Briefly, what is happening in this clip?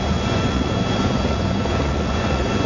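Helicopter engine and rotor running steadily, heard from inside the cabin: a constant high whine over a loud low rumble.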